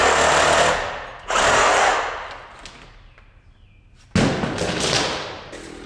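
Reciprocating saw cutting through thick electrical feeder cable in three short runs: a long one at the start, a shorter one about one and a half seconds in, and another about four and a half seconds in. Each run starts and stops abruptly.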